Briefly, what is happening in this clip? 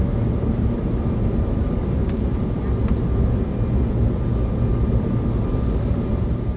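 Airliner cabin noise, a steady low drone, with the seat-belt sign's two-tone chime.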